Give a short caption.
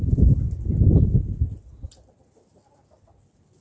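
Farmyard chickens clucking quietly, mixed with low rumbling bursts.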